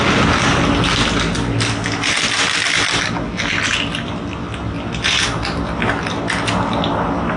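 Hand food preparation: a crackling rustle, loudest about two to three seconds in, then scattered small clicks as an ingredient is cut in the hand with a small knife.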